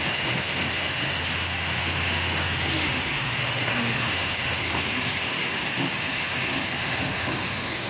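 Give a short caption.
Homemade 12-volt popcorn machine running: its DC motor turns the stirring arm in the kettle with a steady mechanical gear rattle. Over it sits a steady high hiss from the lit gas burner under the kettle.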